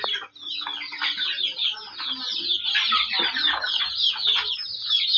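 A flock of young chickens peeping: many short, high, falling cheeps overlapping without a break, with a few lower calls among them.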